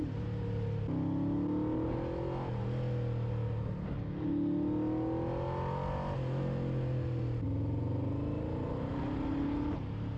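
Yamaha VMAX 1200's V4 engine accelerating hard through the gears, its pitch rising and then dropping back at each upshift, several times over. About 10 seconds in it settles to a low, even beat, as when running slowly or at idle.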